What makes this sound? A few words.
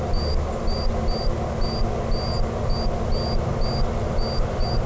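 insect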